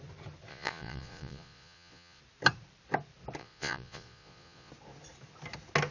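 Clutch linkage being worked through a hole in the firewall: about half a dozen sharp clicks and knocks, irregularly spaced, over low handling noise.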